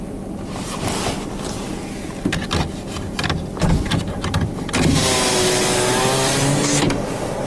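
A car's electric window motor runs for about two seconds, starting with a loud thump a little over halfway in and whining with a slight drop in pitch before it stops. A few knocks and clicks come before it.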